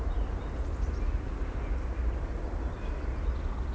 monheim, schleider weg, weg am feld
am frühen abend, blick auf felder, im hintergrund verkehrsgeräusche der nahen autobahn
soundmap nrw:
social ambiences, topographic field recordings